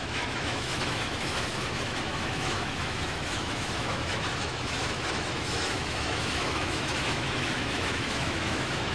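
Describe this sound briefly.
Loaded freight wagons rolling past on steel rails: a steady low rumble of wheels with scattered clicks and clattering, growing slowly louder.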